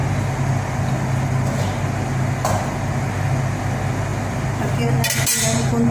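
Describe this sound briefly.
A metal spoon clinking and scraping against a cooking pan as vegetables are stirred.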